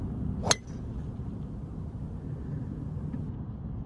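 A driver striking a teed golf ball: one sharp crack with a brief ring, about two-thirds of a second in, over a faint, steady background rumble.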